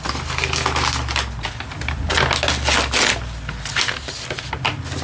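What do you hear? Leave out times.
Handling noise.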